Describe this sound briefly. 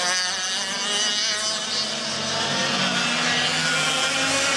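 Several 125cc two-stroke racing kart engines running out on the circuit, their pitches overlapping and rising and falling as they accelerate and lift off through the corners.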